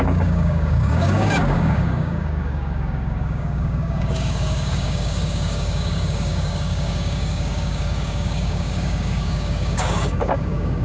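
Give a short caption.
Propane-fuelled Hyster 15,000 lb forklift engine idling.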